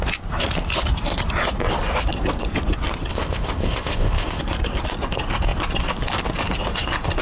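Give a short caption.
Close-miked wet chewing and lip smacking while eating soft braised meat, with many irregular sharp mouth clicks.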